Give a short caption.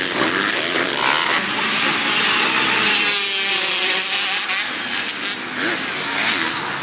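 Motocross dirt bike engines revving hard and backing off again and again, the pitch repeatedly rising and falling as the bikes ride the track.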